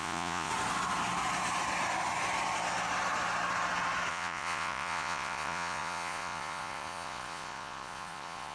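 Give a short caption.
Volkswagen Amarok V6 diesel pickup driving past on a snowy road.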